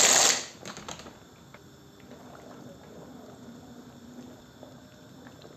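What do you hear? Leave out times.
Dry pasta shells poured into a pot of boiling water.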